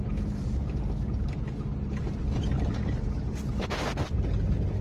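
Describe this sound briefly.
Steady road and engine noise of a car driving on a highway, heard from inside the cabin.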